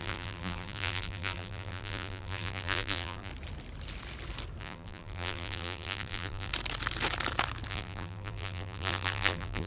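Thin clear plastic wrapper crinkling and rustling in uneven spurts as an ice lolly is worked out of it by hand.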